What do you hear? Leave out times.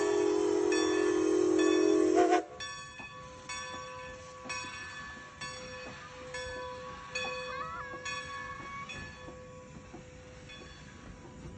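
Steam locomotive No. 90's chime whistle sounding close by as it crosses the road.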